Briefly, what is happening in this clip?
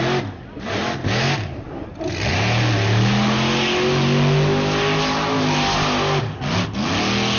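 Monster truck engine revving hard. It opens with a quick string of throttle blips.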